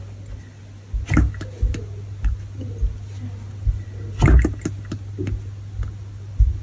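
Irregular light clicks and knocks of hands handling things on a workbench, the loudest about four and a half seconds in, over a low steady hum.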